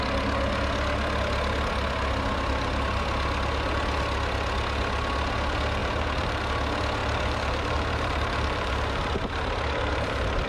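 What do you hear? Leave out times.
1942 Fordson Model N's 4.4-litre four-cylinder petrol/TVO engine running steadily under load, pulling a two-furrow trailed plough through the soil.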